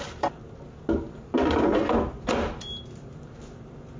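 Tongs clicking against the fries and nonstick basket, then the basket of an Instant Vortex Mini air fryer being slid back in and latching with a sharp click, followed by a short high beep as the fryer resumes cooking; its fan then runs quietly.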